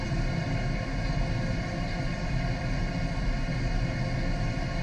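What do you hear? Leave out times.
Steady low mechanical rumble and hum of a fish-farming tank's water circulation, heard through an underwater webcam.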